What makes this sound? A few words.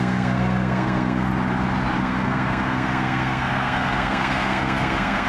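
train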